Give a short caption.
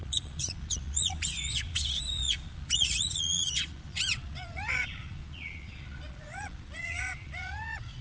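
Young macaque monkeys calling.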